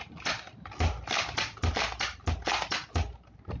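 Hard plastic clicks and clacks from a Nerf Accustrike toy blaster being handled and reloaded: a quick, irregular run of sharp clicks, thickest in the middle.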